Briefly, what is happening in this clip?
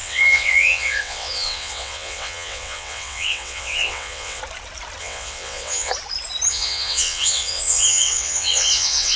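Nature ambience: birds chirping, with two bursts of rapid high trills, over a steady hiss of running water and a low rumble.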